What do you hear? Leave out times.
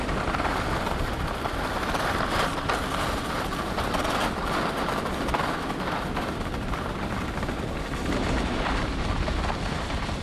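Wind rushing over the microphone of a camera moving fast down a ski run, a steady low rumble, with the hiss and scrape of edges sliding on groomed snow underneath.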